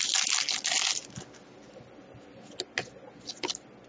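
Foil hockey-card pack wrapper being torn open and crinkled, loud for about the first second. Then come a few soft clicks and slides of the trading cards being handled.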